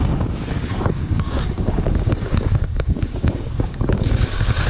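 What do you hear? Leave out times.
Strong wind buffeting the microphone of a paraglider pilot's camera as the glider comes in low.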